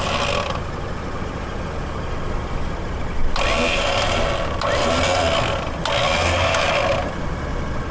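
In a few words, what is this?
winch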